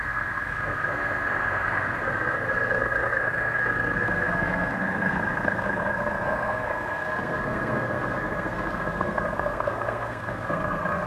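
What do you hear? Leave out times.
A steady, noisy drone in the film's soundtrack: a sustained high hum over a lower rumble.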